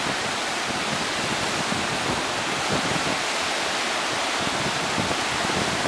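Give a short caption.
Surf breaking along the beach, a steady unbroken hiss of waves, with some wind noise on the microphone.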